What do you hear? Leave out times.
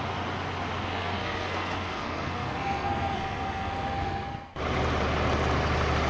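Steady hiss of hail and rain falling on a wet road, with vehicle engines running under it. The sound changes abruptly several times.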